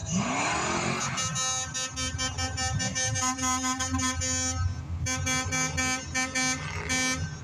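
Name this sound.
vehicle horn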